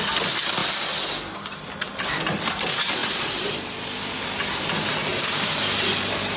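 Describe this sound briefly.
Automatic pouch-packing machine for powder running through its cycle.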